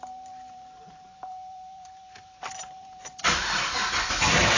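Chevrolet Camaro SS's 6.2-litre V8 with long-tube headers being started, heard from inside the cabin. A faint steady whine with a light tick about every second, then the starter cranks about three and a half seconds in and the engine catches with a loud flare-up near the end.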